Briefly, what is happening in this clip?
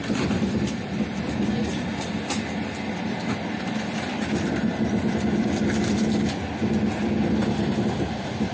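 Passenger train carriage running along the line, heard from on board: a steady wheel-and-rail rumble with scattered clicks over the track. Louder rumbling swells come several times.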